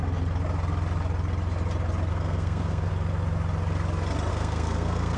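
Tractor diesel engine running steadily while the tractor drives along a field, heard close from the driver's seat; the engine note steps up slightly about three and a half seconds in.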